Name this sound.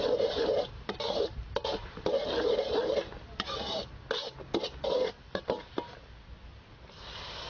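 wok frying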